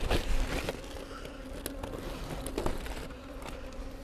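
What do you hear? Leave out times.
Honeybees buzzing over an open hive, a steady hum.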